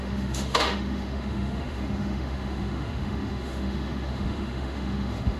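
Steady low machine hum, with a tone in it that switches on and off in an even rhythm, and one sharp click a little under half a second in.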